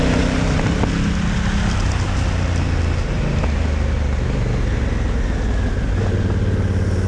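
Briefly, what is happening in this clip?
Honda Africa Twin motorcycle's parallel-twin engine under way, its pitch repeatedly climbing under throttle and dropping back as the rider shifts or eases off.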